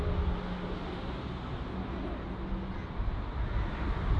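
Jet airliner engine noise: a steady rumble with a low hum, and a deeper rumble that grows louder over the last second or so.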